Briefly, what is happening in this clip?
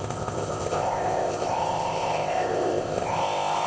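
Home-built circular saw bench running.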